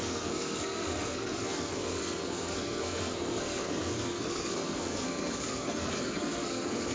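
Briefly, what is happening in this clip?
Shinohara 75 five-colour sheet-fed offset press running: a steady mechanical hum and hiss with a regular beat.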